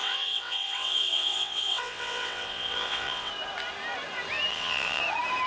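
Several car horns sound at once in long, overlapping blasts as a convoy of cars drives past celebrating, with people shouting and cheering over them. Near the end a rising, wavering tone comes in.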